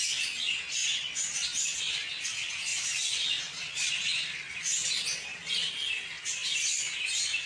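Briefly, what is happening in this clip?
Many African lovebirds chattering and squawking at once: a dense, unbroken din of shrill, high-pitched chirps and squawks.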